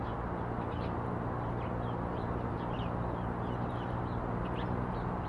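Hummingbird hovering at a nectar feeder: a steady low wing hum under a haze of outdoor noise, with many short, high bird chirps and chips scattered throughout.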